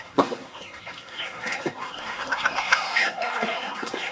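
Several chickens clucking and calling over one another, with a sharp knock about half a second in.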